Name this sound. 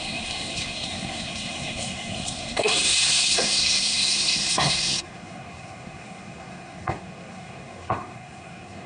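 cleaver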